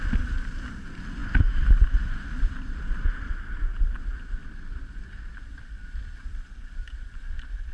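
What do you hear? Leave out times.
Wind buffeting a GoPro camera's microphone and skis scraping over packed snow during a downhill ski run.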